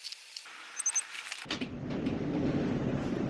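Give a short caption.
Cabin ambience of a stationary train.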